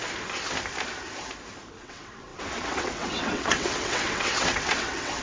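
Boosted replay of a few seconds of room audio: hiss, rustling and clicks with a faint, indistinct voice, which the uploader captions as the Dutch words 'schat, wat is dat' ('honey, what's that') and presents as an EVP. A second, louder pass of the replay starts about two seconds in.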